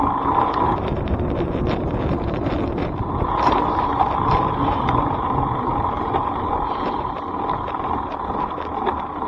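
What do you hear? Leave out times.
Riding noise from a bicycle in motion: a steady whine with a low rumble and frequent small rattles and clicks.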